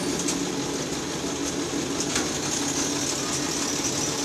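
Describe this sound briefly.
A few sharp metal clicks as a steel mould is handled.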